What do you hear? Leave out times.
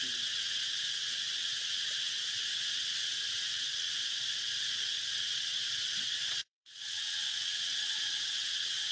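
Steady chorus of insects (crickets or cicadas) droning without a break.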